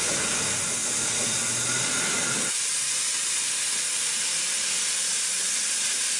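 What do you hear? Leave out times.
Western Maryland Scenic Railroad 734, a 2-8-0 steam locomotive, hissing steam as it stands on a turntable.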